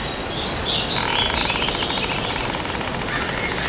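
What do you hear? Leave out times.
Forest ambience.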